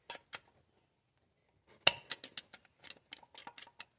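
Steel screwdriver tip clicking and scraping against the oil pump's inner gear inside the front timing cover of a 2.4 Ecotec engine, as the gear is turned to line its flats up with the crankshaft. A few light metal clicks, a pause, then a sharp click about two seconds in followed by a run of quick small clicks.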